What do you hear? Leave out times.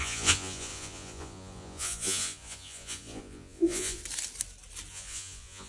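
Fresh moringa leaves and stems rustling and crackling as hands strip the leaves off into a plastic tray, in irregular bursts of small crackles.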